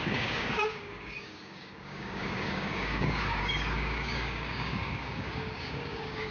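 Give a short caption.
Diesel engine of a Scania semi-truck pulling past close by with a box trailer.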